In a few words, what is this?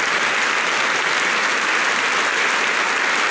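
audience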